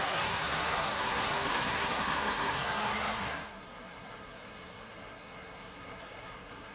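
ALn 668 diesel railcar, heard loud and close beside its carriages for about four seconds. Then the sound drops suddenly to a steadier, quieter engine hum as the railcar stands idling at the platform.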